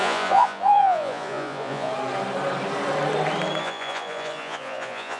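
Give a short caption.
Banger-racing cars running on the track, with engines revving and tyres squealing, mixed with the voices of spectators close to the microphone.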